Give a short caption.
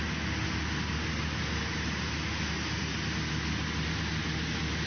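Plastic recycling and pelletizing line running: a loud, steady machine drone made of a low hum and a high whine over a dense rush of noise, from the extruder's drive motor and gearbox, the feeder and the blowers.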